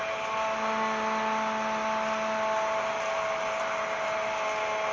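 Handheld stick blender running steadily at the bottom of a mason jar of oil, emulsifying it into mayonnaise: a steady motor whine with a hiss.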